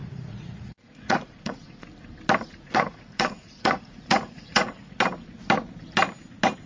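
A cleaver chopping lemongrass stalks on a thick round wooden chopping board: about fourteen sharp blows at roughly two a second, beginning just over half a second in. Before them a low steady outdoor hum cuts off abruptly.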